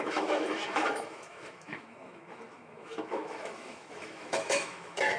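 A spoon scraping and clinking against a metal pot while stirring thick, wet fish curry masala. There is a longer scraping stir at the start, then a few sharp clinks in the last couple of seconds.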